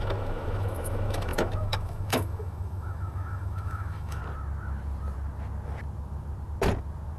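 Car door being worked: two sharp clicks early on, then one louder knock of the door shutting near the end, over a low steady outdoor hum.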